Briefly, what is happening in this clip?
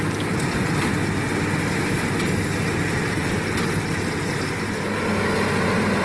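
Versatile 305 tractor's engine running steadily under load while pulling a Case IH 8575 big square baler that is working through wheat straw.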